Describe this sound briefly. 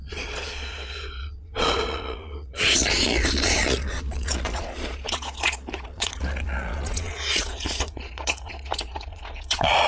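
Close-miked eating of crispy fried chicken coated in spicy red sauce.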